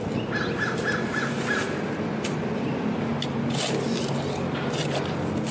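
A steel shovel blade striking and cutting into sod twice, sharp strokes about two seconds apart near the end. A bird calls a quick series of about six short notes about half a second in, over a steady low hum.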